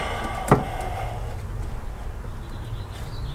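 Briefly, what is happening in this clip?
Scattered light clicks and knocks of hands handling a serpentine belt and tensioner pulley on a VW VR6 engine, over a steady low hum.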